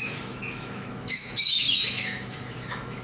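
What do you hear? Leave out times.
A flock of caged lovebirds chattering: many rapid, overlapping high chirps and squawks.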